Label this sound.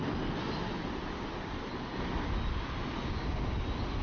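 wind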